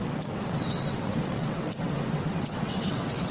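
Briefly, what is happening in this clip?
Bird chirps and tweets in a looped track.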